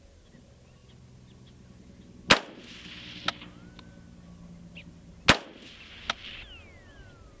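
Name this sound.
rifle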